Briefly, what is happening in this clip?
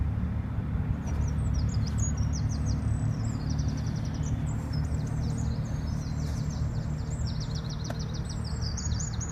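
Small songbirds singing.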